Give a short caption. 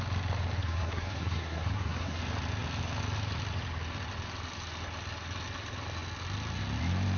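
Off-road vehicle engines running: a steady low engine drone throughout.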